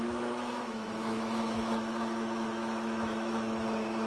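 Countertop blender running at a steady high speed, puréeing a liquid spice marinade of ice water, Scotch bonnet pepper and dry spices.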